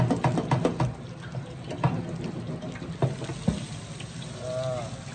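Whole garlic bulbs deep-frying in a wire basket in a commercial fryer, the hot oil bubbling and crackling fast and dense. About a second in it drops to a quieter hiss, with a few single knocks as the basket comes out of the oil.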